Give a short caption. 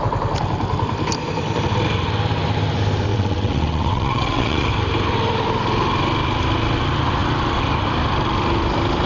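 Motorcycle being ridden on a highway, its engine running steadily under road and wind noise.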